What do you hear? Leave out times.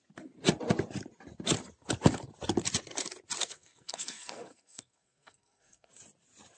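Cardboard box and plastic packaging being handled and opened: irregular rustling, crinkling and scraping in short bursts.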